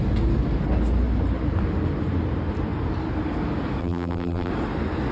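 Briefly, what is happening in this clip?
City street traffic noise.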